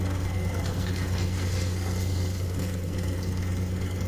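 A steady low electrical hum with even overtones, with a few faint clicks over it.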